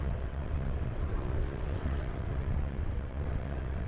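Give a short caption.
Vehicle travelling along a road: steady engine and tyre rumble with wind buffeting the microphone. The road is a smooth, freshly cast concrete surface.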